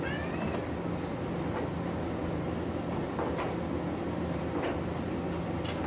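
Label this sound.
cat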